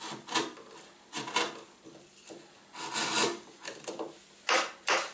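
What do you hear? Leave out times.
A marking tool scratching along wood in short, irregular strokes, tracing the outline of a half mortise lock's body to mark its mortise.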